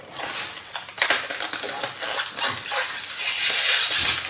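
Clear plastic wrapping crinkling and rustling as it is pulled off a laptop. It is quieter for the first second and then a dense, loud crackle.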